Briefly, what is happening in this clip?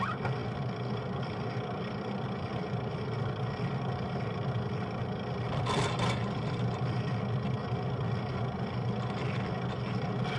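Steady, loud engine-like drone of vehicles and traffic.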